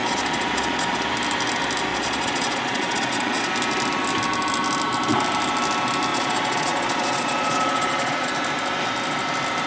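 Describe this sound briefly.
Sharp 8x20 automatic cylindrical grinder running its traverse cycle: the motors and grinding-wheel spindle run steadily, giving several steady tones over a hiss.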